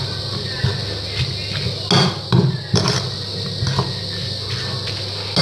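A spoon stirring grated carrots in a ceramic bowl, knocking and clinking against the bowl now and then: the loudest knock comes about one and a half seconds in, and two come close together near the end.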